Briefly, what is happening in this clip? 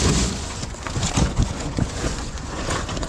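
Rummaging through dumpster contents: paper, sketchbooks, cardboard and plastic packaging rustling and shifting close to the microphone, with scattered knocks and bumps throughout.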